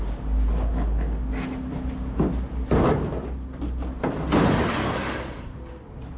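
White plastic scrap pieces being thrown into a steel roll-off dumpster: a couple of knocks about two and a half and three seconds in, then a louder clattering crash against the bin's steel walls about four and a half seconds in, over a low rumble.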